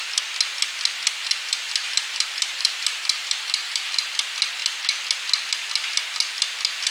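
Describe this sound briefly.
Wind-up mechanical kitchen timer ticking: its clockwork escapement runs in a light, fast, even tick as it counts down.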